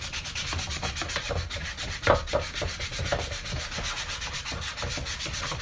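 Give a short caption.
Sandpaper on a hand sanding block rubbed back and forth in fast, even strokes along the routed bevel of a wooden frame, smoothing the edge so no defined line is left.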